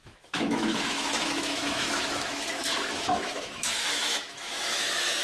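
Wall-hung toilet with a concealed cistern flushing: the water rush starts suddenly under half a second in, runs for about five seconds with a few sharp clicks, and stops abruptly near the end.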